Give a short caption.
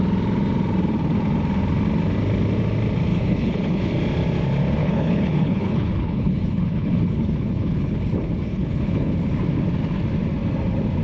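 Motorcycle engine running steadily while being ridden, its note rising and falling a little as the speed changes.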